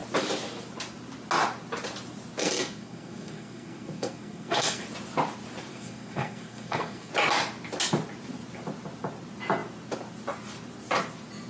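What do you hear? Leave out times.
Plastic and metal parts of a Chameleon AKT keyboard tray knocking and clicking as its mouse platform and tray are lifted and repositioned by hand: a dozen or so irregular sharp knocks and rattles.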